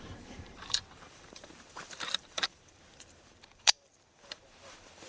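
Metallic clicks of a hunting rifle's action being worked by hand: a few light clicks, then one sharp click about three and a half seconds in.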